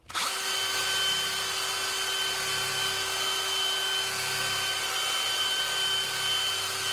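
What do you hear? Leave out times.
Cordless drill spinning an 800-grit 3M sanding disc against a polycarbonate panel.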